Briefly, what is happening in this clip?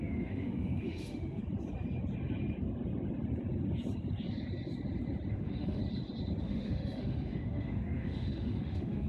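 Tokaido Shinkansen train running at speed, heard from inside the passenger car: a steady low rumble of wheels and rushing air.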